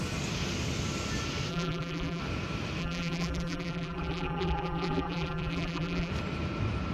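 PNR commuter train running, heard from inside a crowded passenger car: a steady rumble, with a faint thin whine through it and a hiss that dies away about two seconds in.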